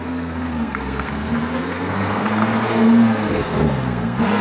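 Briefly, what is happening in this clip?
Modified Porsche 997 GT2's twin-turbo flat-six through an Akrapovic exhaust.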